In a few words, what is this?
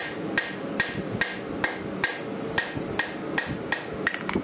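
hammer and anvil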